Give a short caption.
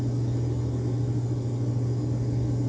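A steady low background hum, even in level throughout.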